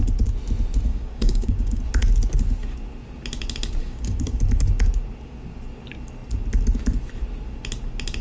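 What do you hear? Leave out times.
Typing on a computer keyboard in short, irregular bursts of keystrokes.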